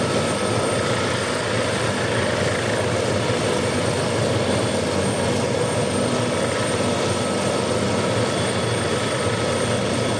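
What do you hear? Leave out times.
1988 McDonnell Douglas 369E (MD 500E) helicopter running on the ground with its rotors turning. Its Allison 250 turboshaft gives a steady high whine over the rotor and exhaust noise.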